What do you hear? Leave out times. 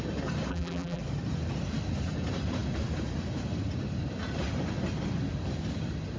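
Freight train of covered hopper cars rolling steadily past: a continuous low rumble of steel wheels on the rails, with scattered clicks as the wheels pass over rail joints.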